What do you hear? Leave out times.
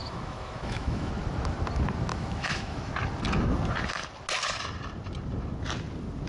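Game shotguns firing at driven partridges: a dozen or more shots at irregular intervals along the line, most of them distant, with a few nearer, louder reports.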